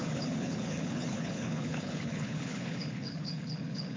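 Pickup truck engine idling with a steady low hum, while a bird calls in runs of quick high chirps near the start and again about three seconds in.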